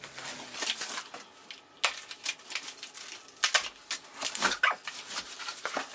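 Plastic stretch wrap crackling and cardboard rustling as a shipping box of acrylic sheets is unwrapped by hand: irregular crinkles and snaps, busiest past the middle.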